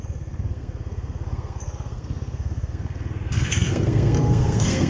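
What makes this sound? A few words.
motorcycle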